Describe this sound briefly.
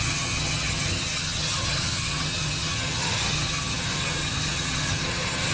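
Hydraulic ICS diamond chainsaw cutting concrete, its water-fed diamond chain grinding steadily through the wall over a steady low hum.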